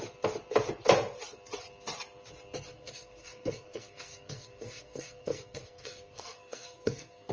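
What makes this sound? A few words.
spatula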